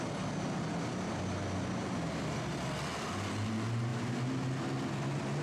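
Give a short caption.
Antique Massey-Harris tractor engine pulling a weight sled under load.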